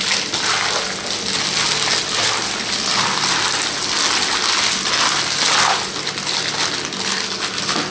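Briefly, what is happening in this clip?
A plastic-gloved hand mixing noodles, raw fish slices and vegetables in spicy red sauce in a stainless steel bowl.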